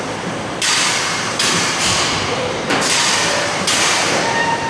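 Assembly-line work noise: a run of sudden hissing bursts, about one a second, each fading over most of a second, over a steady factory hum.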